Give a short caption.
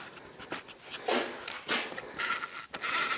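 Handling noise from a handheld camera being moved up close.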